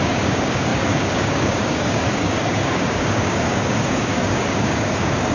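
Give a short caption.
Chelavara Falls, a large waterfall, giving a steady rush of falling water, an even hiss with no separate events.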